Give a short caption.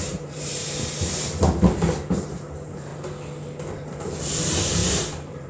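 Cord being pulled through the weave of a woven water-hyacinth basket.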